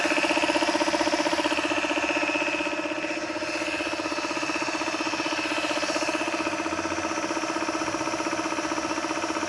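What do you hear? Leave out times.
Homemade air compressor running: a small electric motor belt-driving a compressor pump, giving a steady whine.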